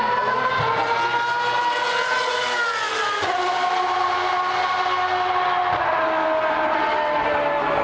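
Single-seater racing car engine at high revs, its note climbing steadily, then dropping sharply about three seconds in, then sinking slowly as the car passes and pulls away.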